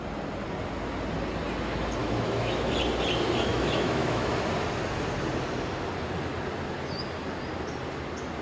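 Rumble of a passing vehicle, swelling and then fading away, with a few short bird chirps over it.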